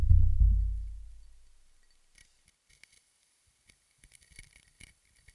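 A deep rhythmic throbbing, about five pulses a second, stops just under half a second in and dies away over the next second. It leaves near silence broken by a few faint ticks and scratches.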